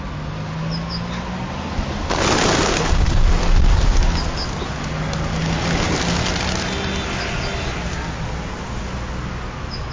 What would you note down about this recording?
Feeding the pigeons with the city traffic sounds in the background.